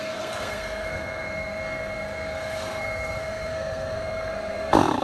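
Electric air pump running with a steady whine as it inflates an inflatable floating-dock platform. About four and a half seconds in there is a brief loud burst of noise, and the pump stops.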